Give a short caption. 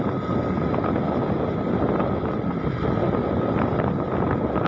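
A moving vehicle's engine running at a steady road speed, with wind buffeting the microphone and a faint steady whine.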